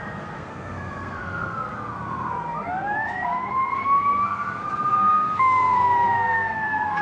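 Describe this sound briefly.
Several emergency-vehicle sirens wailing at once, their slow rising and falling sweeps overlapping.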